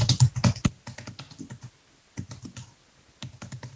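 Typing on a computer keyboard: a quick, dense run of keystrokes in the first second, then a few shorter runs of lighter taps.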